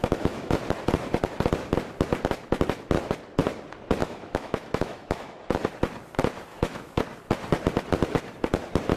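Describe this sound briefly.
A lit fuse hisses with sparks.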